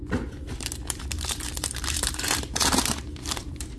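A foil trading card pack wrapper being torn open and crinkled: a run of crackling that starts about half a second in, is loudest near three seconds and dies away before the end.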